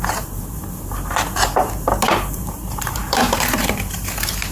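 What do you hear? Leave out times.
Cardboard box and clear plastic blister packaging being opened and handled: irregular crinkling, tearing and rustling with scattered clicks.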